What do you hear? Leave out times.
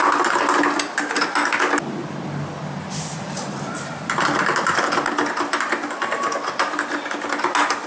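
Fast typing on a mechanical keyboard.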